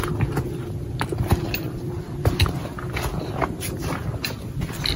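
Hiker's footsteps on a forest trail: an irregular run of soft crunches and clicks.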